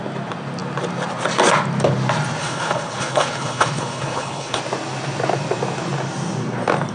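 Cardboard multimeter box being handled and pried open: scattered rustles, scrapes and taps of cardboard, the sharpest about one and a half seconds in, as the snug box flap is worked loose. A low steady hum runs underneath.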